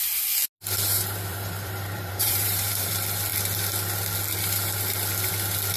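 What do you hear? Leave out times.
Skewered octopus tentacles sizzling steadily on a hot ridged grill pan.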